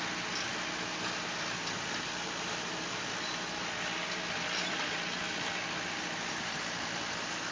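Tractor engine running at a steady speed while pulling a hay rake to make windrows.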